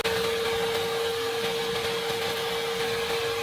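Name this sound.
carpet cleaner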